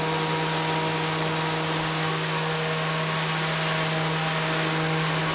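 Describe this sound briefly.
Machinery running steadily: a loud, constant low hum with a few steady overtones under a broad rushing hiss.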